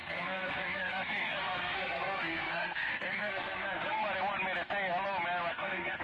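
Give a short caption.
CB radio receiver audio on 27.025 MHz: a loud wash of static and hiss with garbled, wavering, overlapping voices from distant skip stations, too distorted to make out words.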